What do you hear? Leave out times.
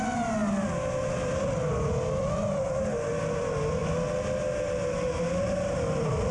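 FPV quadcopter's brushless motors and 5040 propellers whining, the pitch wavering constantly with the throttle.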